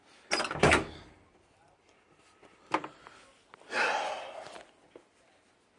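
Door of a 1971 Chevrolet C20 pickup being handled: a loud double thunk about half a second in, a sharp click about two and a half seconds in, then about a second of rustling.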